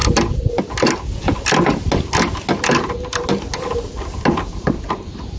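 Small hand ratchet with an 8 mm socket clicking as it is worked back and forth on a headlight mounting bolt. The clicks come unevenly, quickest in the middle and thinning out near the end.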